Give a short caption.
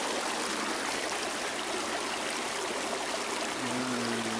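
Shallow rocky mountain creek running.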